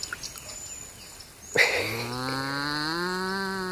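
A trapped nutria giving one long, low moo-like call, starting a little under two seconds in; its pitch rises for about a second and then holds steady.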